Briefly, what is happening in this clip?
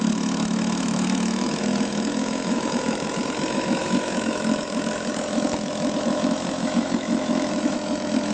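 Evinrude 4 hp two-stroke outboard motor running steadily with its leg in a tub of water, the propeller churning the water.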